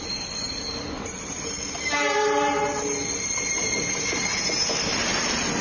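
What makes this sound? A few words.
train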